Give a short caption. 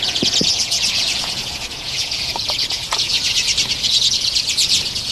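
Large flock of Common and Hoary Redpolls calling together: a dense, continuous twittering chatter of many short overlapping calls.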